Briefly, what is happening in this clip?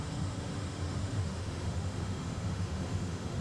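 Steady low rumble and hiss of an Airbus A320 flight deck in flight, as reproduced in a training simulator, with no distinct events.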